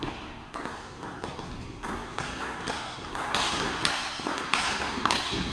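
Table tennis ball clicking on rubber bats and bouncing on the table in a rally, a quick run of sharp pings and taps that echo in the hall.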